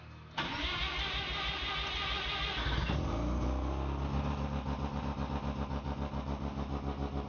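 A heat gun blows briefly, then a car's rotary engine is cranked for about two and a half seconds, catches, and settles into a steady, pulsing idle.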